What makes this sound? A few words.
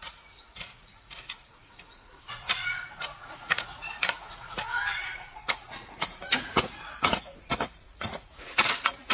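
chicken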